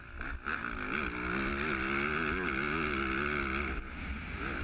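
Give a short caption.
Motocross bikes on the starting gate, the rider's Yamaha among them: engines running low and uneven with scattered clicks and clatter.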